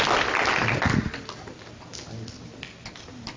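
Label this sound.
applause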